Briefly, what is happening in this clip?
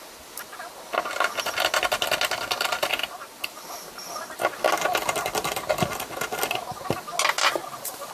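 A small screwdriver driving screws back into the base of a GK Mini mini PC.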